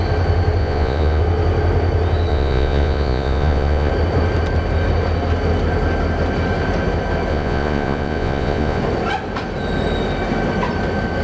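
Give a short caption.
Norfolk Southern diesel locomotives approaching and rolling onto a wooden trestle, the engines' low drone growing steadily louder.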